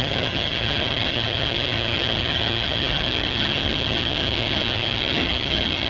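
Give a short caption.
Freight train of steel hopper cars rolling past close by: steady rumble and clatter of wheels on rail, with a steady high-pitched whine above it.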